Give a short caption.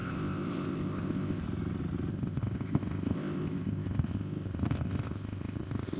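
A 2006 Honda CRF250R's single-cylinder four-stroke engine under way, revving up and falling back over and over as the throttle is worked.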